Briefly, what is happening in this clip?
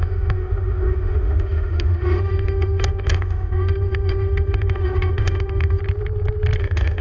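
Beaster BS11 electric scooter's motor whining as the scooter pulls away across sand.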